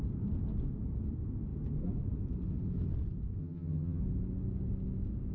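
A Porsche's engine running steadily as the car drives along, with low road rumble and an engine note that holds fairly even and shifts slightly in pitch.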